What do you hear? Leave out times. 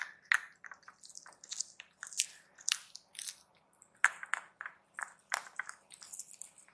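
A silver Bengal cat biting and chewing a hard strip of dried cod: a fast, irregular run of crisp crunches and cracks with brief pauses between bouts of chewing.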